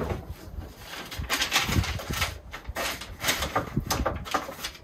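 Irregular rustling and crinkling as gloved hands dip newspaper strips into a foil tray of watered-down PVA glue and slide off the excess, in short bursts of several seconds.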